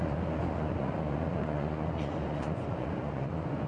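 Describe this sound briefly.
Steady roar of airliner cabin noise in flight: jet engines and rushing air heard from inside the cabin.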